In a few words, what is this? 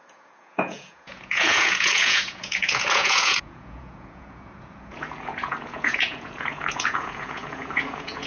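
simmering soup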